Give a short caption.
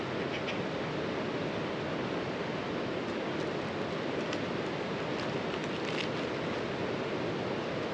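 A swollen river rushing steadily, running high after recent rain. A few faint clicks sit on top.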